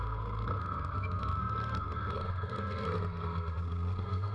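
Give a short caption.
Dirt bike engine running while riding.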